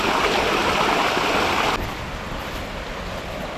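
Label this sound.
stream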